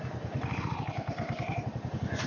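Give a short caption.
Royal Enfield Hunter 350's single-cylinder 349 cc engine running as the motorcycle is ridden slowly, with a steady, even exhaust beat that the owner finds somewhat different from other Royal Enfields.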